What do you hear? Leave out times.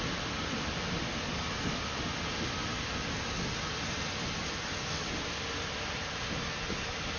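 Steam locomotive hissing steam in a steady, even rush, with a low uneven rumble underneath.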